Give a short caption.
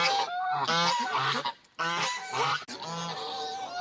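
A flock of farmyard poultry calling loudly, with many overlapping calls in quick succession.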